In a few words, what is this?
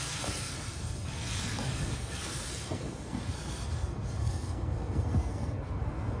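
steam locomotive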